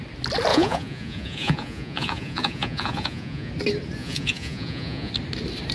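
Plastic bottle traps being handled: scattered sharp clicks and knocks of plastic, one with a short ring as a bottle meets a steel bowl about four seconds in, and a brief swish about half a second in.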